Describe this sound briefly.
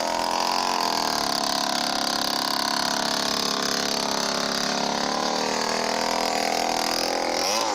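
Two-stroke Falcon chainsaw running at high revs while cutting across a felled teak trunk. Its engine note wavers up and down under load in stretches, with steadier, higher-pitched spells in between.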